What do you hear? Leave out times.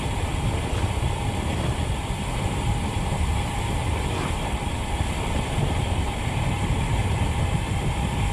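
Wind rushing over the microphone and tyres rolling on rough asphalt at about 52 km/h. Over it is a steady, even buzz from the rear freehub of an Elite ENT 50mm disc wheel as the bike coasts downhill.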